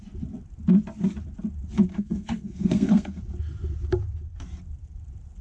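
Removable plastic divider being handled in a portable fridge-freezer's plastic compartment: a run of light knocks and clatters, bunched about one, two and three seconds in, then sparser.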